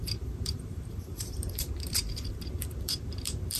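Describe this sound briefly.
Small irregular plastic clicks and snaps of a Transformers ambulance robot toy's joints and panels being folded and pushed into place by hand.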